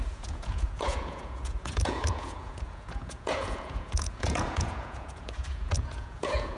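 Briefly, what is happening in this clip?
Tennis ball being struck by rackets and bouncing on an indoor court: a dozen or so sharp knocks at uneven intervals.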